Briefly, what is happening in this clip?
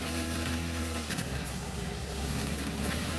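Honda motorcycle engine running at a steady note.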